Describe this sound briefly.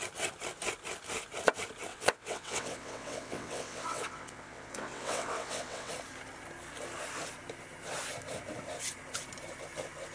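Ripe tomatoes rubbed against a stainless-steel box grater over a steel bowl.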